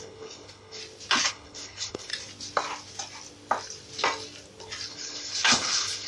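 Wooden spoon stirring a raw egg into a cooked vegetable filling in a pan: soft scraping, with about six sharp clicks of the spoon against the pan spread through the stirring.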